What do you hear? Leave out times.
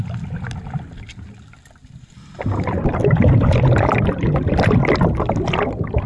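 Underwater sound of a diver's camera: faint clicks and low water movement.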